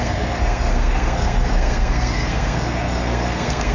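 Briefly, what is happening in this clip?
Aquarium running: steady trickling, bubbling water with a low, steady hum underneath.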